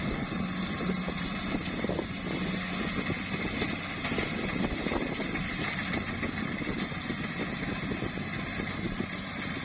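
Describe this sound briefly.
Tracked rice combine harvester running steadily as it cuts and threshes lodged rice, its engine and threshing gear giving one constant low hum.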